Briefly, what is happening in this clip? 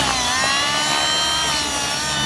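Century Radikal N640 RC helicopter's OS 55 two-stroke nitro engine and rotor blades running at flight speed, the engine note rising and falling repeatedly as it flies 3D manoeuvres.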